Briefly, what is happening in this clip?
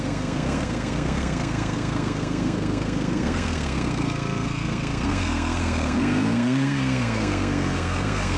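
KTM dirt bike engine running under the rider, heard close up from the bike, its pitch rising and falling several times as the throttle is opened and closed.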